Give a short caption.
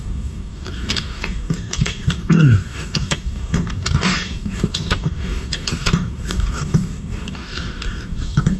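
Handling noise of a heavy battery cable and its copper lug being fitted into the die of a hydraulic crimper: scattered clicks and knocks. Two or three short low sounds that slide down in pitch stand out.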